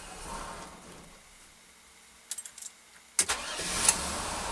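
Chevrolet 454 big-block V8 idling, then dying away about one and a half seconds in; after a few faint clicks it starts again with a sudden loud burst and runs on. The stalling is what the owner puts down to a dying fuel pump.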